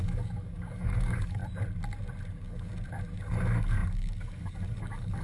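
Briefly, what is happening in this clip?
Wind buffeting the microphone of a camera mounted on a Laser dinghy under sail, a heavy steady rumble, with brief splashes and slaps of choppy water against the hull scattered throughout.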